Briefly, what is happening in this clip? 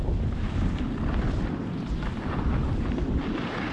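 Wind buffeting a skier's action-camera microphone as a low, steady rumble.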